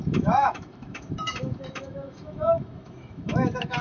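Short, indistinct voice fragments with scattered light clicks and knocks, over a low background rumble.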